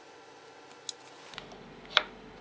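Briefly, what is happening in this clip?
Small metal parts and hand tools clicking and scraping as a homemade bench grinder's housing is screwed together.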